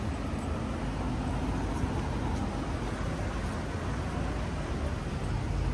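Steady traffic noise on a busy city street, with no single vehicle standing out.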